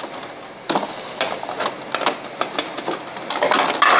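Hard plastic Beyblade stadium parts clicking and knocking as they are handled and pressed together during assembly, with a quick cluster of louder clacks near the end.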